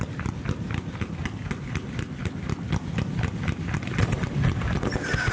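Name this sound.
fireworks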